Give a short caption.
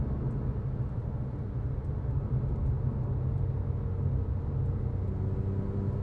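Engine drone and tyre rumble inside a Porsche 911's cabin at steady highway cruise, the engine note drifting slightly up and down.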